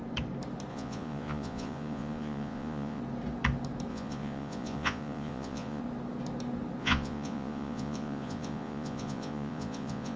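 Computer mouse clicks and key presses while working at a computer: scattered sharp clicks, some in quick runs of several, with a few louder ones, over a steady low hum.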